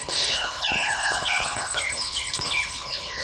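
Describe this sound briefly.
Outdoor birdsong: small birds chirping in quick repeated high notes.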